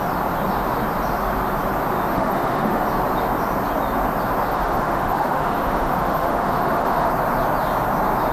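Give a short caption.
Songbirds chirping faintly over a steady background rush.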